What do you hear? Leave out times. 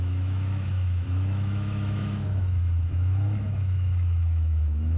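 Pickup truck engine running at low speed, its pitch rising and falling several times as the throttle is eased on and off, heard from the open truck bed.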